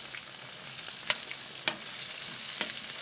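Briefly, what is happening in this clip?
Vegetables sizzling in a frying pan on a wood stove as they are stirred with a spoon, with sharp clicks of the spoon against the pan.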